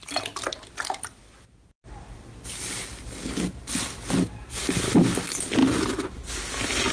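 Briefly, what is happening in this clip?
Hands squeezing and pressing glossy clear green slime in a glass bowl: wet squishing with quick, irregular sticky pops and clicks.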